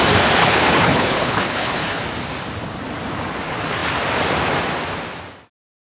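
Ocean waves washing, a steady rushing that dips, swells again about four seconds in, then fades out quickly to silence.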